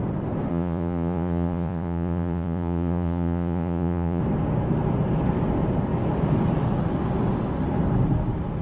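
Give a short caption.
Steady road and tyre noise of a car driving at highway speed, heard from inside the cabin, with a faint steady hum.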